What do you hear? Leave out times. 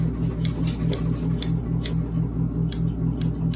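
Curved grooming shears snipping through a toy poodle's face and head hair: many quick, irregular metal snips in short runs with brief pauses, over a steady low hum.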